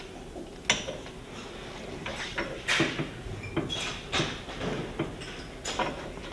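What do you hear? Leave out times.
Scattered metallic clicks and knocks from hand work on a ring-and-pinion gear housing, as the carrier bearing adjuster is turned to add backlash between ring gear and pinion.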